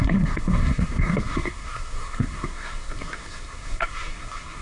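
Clattering knocks and scuffs from hands working in a bucket, dense in the first second and a half, then a few single knocks.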